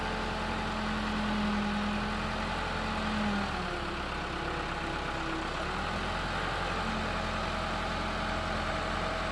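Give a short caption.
Case backhoe loader's diesel engine running steadily while the backhoe arm digs and swings sand.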